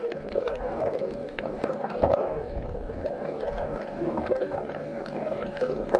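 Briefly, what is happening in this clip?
Muffled underwater sound picked up by the camera under water: water moving and a crackle of bubbles and small clicks, over a steady low hum.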